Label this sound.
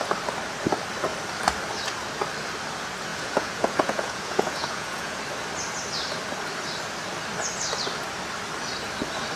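bird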